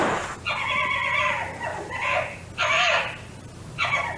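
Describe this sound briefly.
A fox calling: a quick run of short, sharp yapping calls.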